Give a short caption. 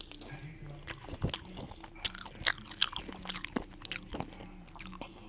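A person biting and chewing crunchy food close to the microphone, with many irregular sharp crunches and mouth clicks.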